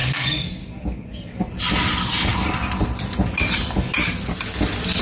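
A metal spoon clinking against a ceramic bowl of beaten egg. From about two seconds in, hot oil sizzles steadily as the egg is poured into the frying pan, with a few more clinks.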